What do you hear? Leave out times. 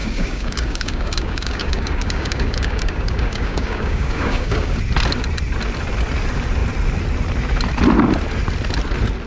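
Wind buffeting an action camera's microphone as a mountain bike rolls fast down dirt singletrack. Underneath are tyre rumble and scattered clicks and rattles from the bike over bumps.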